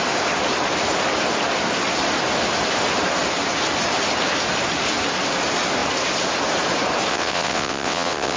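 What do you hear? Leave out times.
Heavy storm rain pouring down, a steady, even hiss with no breaks.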